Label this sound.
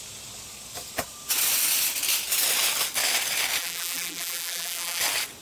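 aluminium foil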